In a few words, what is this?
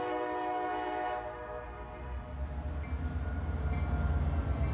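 locomotive horn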